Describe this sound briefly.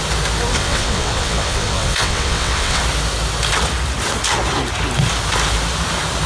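Work on a concrete pour: a steady low machine hum from the pumping runs under scattered sharp knocks and scrapes of tools in wet concrete.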